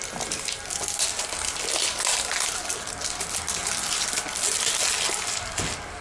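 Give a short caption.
Plastic packaging crinkling and rustling in short bouts, with a few sharp clicks, as packs of trading-card top loaders are handled.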